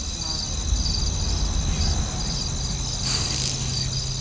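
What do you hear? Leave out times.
Insects chirping in a regular pulsing trill, like crickets, with a few brief soft noises.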